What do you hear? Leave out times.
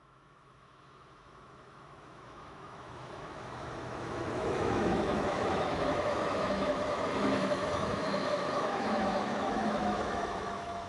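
Westbahn Stadler KISS double-deck electric multiple unit passing by at speed.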